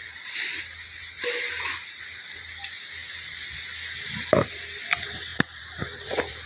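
Animal sounds from a wire-mesh pen: two short hissing bursts about a second apart, then a run of short, sharp sounds near the end.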